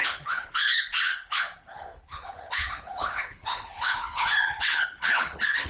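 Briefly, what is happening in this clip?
Shiba Inu puppies yipping and barking: short, high-pitched calls one after another with hardly a pause.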